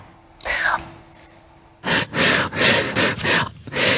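A person's breath sounds, cut out of speech: a sharp intake of breath about half a second in, then after a brief lull a run of short, quick breaths and breathy mouth sounds from about two seconds on.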